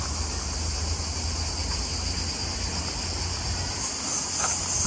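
Steady, shrill chorus of summer insects, a continuous high hiss-like chirring that grows a little louder about four seconds in.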